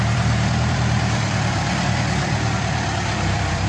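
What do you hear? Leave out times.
Backhoe loader's diesel engine running.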